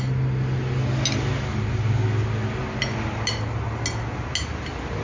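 Spoon and fork clinking against a plate while eating fried rice: a handful of short, sharp clinks about a second apart, over a steady low hum.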